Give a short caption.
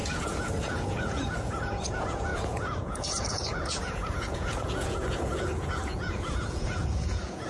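Birds calling in the background: a steady run of short, evenly repeated calls.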